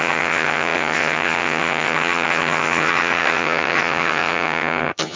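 Heavy hail pelting down: a dense, steady clatter of hailstones striking the ground and roofs. Near the end it cuts off suddenly, and separate sharp knocks follow as hailstones strike a car's windshield, heard from inside the cabin.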